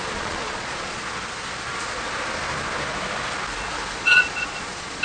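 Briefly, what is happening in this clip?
Steady hiss.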